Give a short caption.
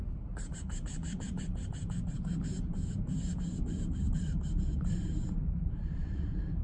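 Low, steady rumble of a diesel school bus idling.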